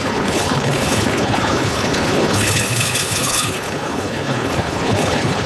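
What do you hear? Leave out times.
RC model Toyota forklift driving and pushing dirt with its bucket: small drive and gearing whirring, with dirt scraping over the floor, against a steady background noise.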